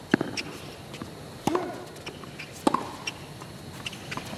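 Tennis ball struck back and forth in a baseline rally on a hard court. There are three sharp racket hits about a second and a quarter apart, with lighter ticks in between.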